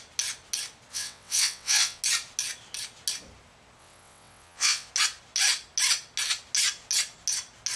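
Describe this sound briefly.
Bench grinder grinding a small steel piece held in locking pliers against the wheel.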